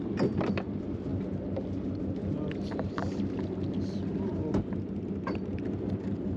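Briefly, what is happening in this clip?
A boat engine running steadily with a low hum, with a few short clicks and knocks from handling the line and fish.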